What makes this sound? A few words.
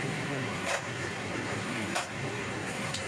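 lathe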